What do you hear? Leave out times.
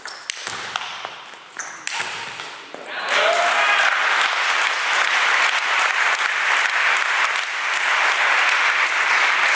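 A table tennis rally.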